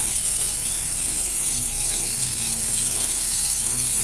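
Fire hose jet of water spraying with a steady hiss, the pump turned up to higher pressure, with a faint low steady hum underneath.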